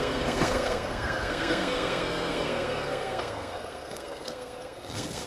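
Yamaha YBR motorcycle's single-cylinder four-stroke engine running on the road, with wind rumble on the microphone. Engine and wind die down over the last couple of seconds as the bike slows.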